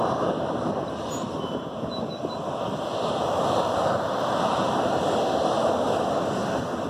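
Boeing 737-800's CFM56-7B jet engines running at taxi power as the airliner rolls slowly along the taxiway: a steady rushing noise.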